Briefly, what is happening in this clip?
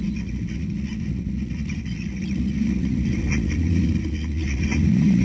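Ultra4 race car's engine heard from inside the car, revving up and down as it drives over rough desert terrain, with occasional sharp knocks and clatter from the chassis.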